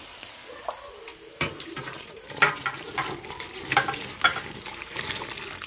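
Boiled onion water poured through a perforated stainless-steel colander, splashing and trickling, with several sharp metallic clinks.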